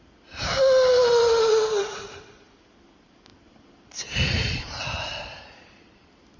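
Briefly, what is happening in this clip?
A breathy voice sighing.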